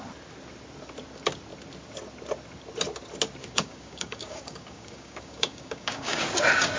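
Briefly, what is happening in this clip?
Scattered light clicks and small rattles of battery cables and connectors being handled at the terminals of a bank of RV house batteries.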